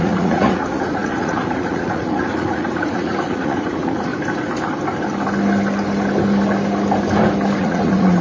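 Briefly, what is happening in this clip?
Two front-loading washing machines, a Hotpoint Ariston and a Rainford, running a wash: water swishing in the drums with scattered short clicks and knocks.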